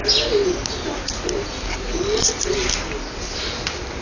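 Birds calling: a low, repeated cooing with some high chirps. A few sharp clicks come through, the loudest about halfway through and another right after it.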